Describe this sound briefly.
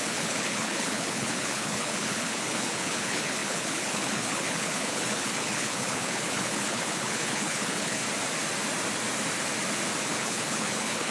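Waterfall: white water pouring over and between rocks in a steady, unbroken rush of noise.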